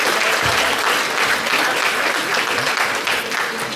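Audience applauding, a dense clatter of hand claps that thins out and fades near the end.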